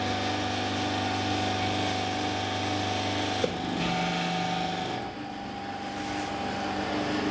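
Brick-forming press running with a steady machine hum. About three and a half seconds in, a sharp click comes as the low part of the hum cuts out and the machine's tone changes, as the pressing cycle moves on to releasing the formed brick.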